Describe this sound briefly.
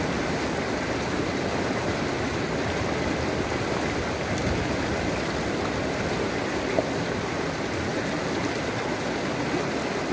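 Fast, shallow stream rushing over rocks and through rapids: a steady, even rush of water.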